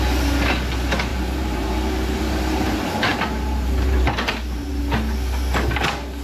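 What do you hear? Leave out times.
Hitachi Zaxis 110MF excavator's diesel engine running steadily with a low drone while the machine digs mud out of a ditch, with several sharp knocks along the way.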